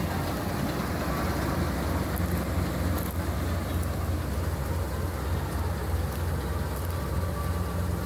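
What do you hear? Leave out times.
Syan 998 combine harvester running under load as it harvests, a steady low engine drone that does not change.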